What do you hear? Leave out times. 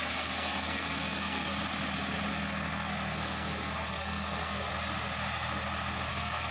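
Sonalika farm tractor's diesel engine running steadily while tilling.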